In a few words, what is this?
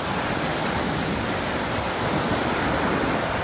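ocean waves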